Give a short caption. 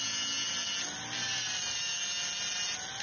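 Angle grinder grinding the teeth of a steel gear held in a vise: the motor whine dips and recovers as the disc is pressed onto the metal, over a harsh grinding hiss.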